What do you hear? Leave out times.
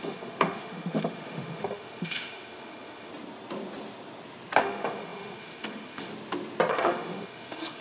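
Metal cookware and utensils clattering and knocking irregularly, a few strikes ringing briefly.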